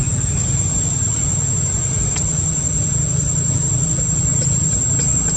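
Steady outdoor ambience: a low, even rumble with a continuous high-pitched insect drone over it, and a faint click or two.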